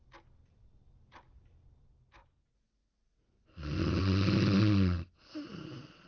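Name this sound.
snoring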